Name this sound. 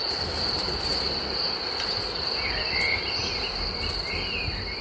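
insect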